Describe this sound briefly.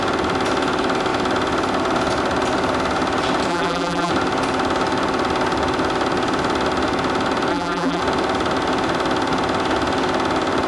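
Super 8 film projector running steadily: an even mechanical hum with several held tones.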